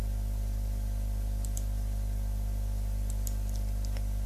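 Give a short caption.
Steady low electrical mains hum, with several faint, short clicks scattered through it, as from a computer mouse while the slides are worked.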